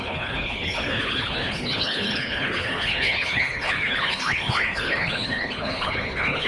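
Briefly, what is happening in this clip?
Many caged white-rumped shamas (murai batu) singing at once: a dense tangle of overlapping whistles, chirps and chattering phrases.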